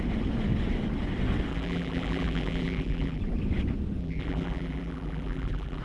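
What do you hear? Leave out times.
Wind rushing over an action camera's microphone on a selfie stick, from the airflow of a tandem paraglider in flight: a loud, steady rush with small gusts.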